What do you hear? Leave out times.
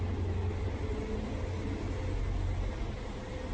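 A diesel HST with Class 43 power cars pulling out.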